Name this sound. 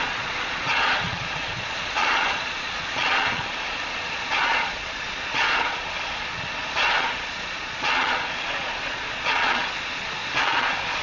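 steam locomotive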